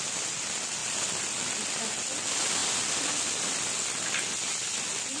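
Pomfret pieces shallow-frying in hot oil in a pan: a steady, loud sizzle.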